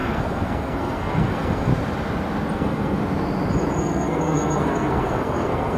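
Freight train moving slowly: the steady rumble of a diesel locomotive's engine and rolling freight cars. A faint, thin high-pitched tone comes and goes in short pulses from about three and a half seconds in.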